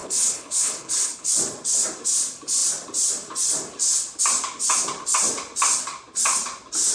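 Trigger spray bottle of cleaner squirted over and over, a short hiss about three times a second.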